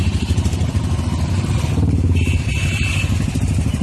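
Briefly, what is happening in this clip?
Motorcycle engines running loud and close as bikes ride past one after another, with a rapid pulsing exhaust beat.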